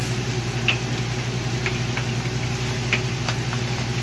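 A steady low hum with a few faint, scattered clicks and ticks.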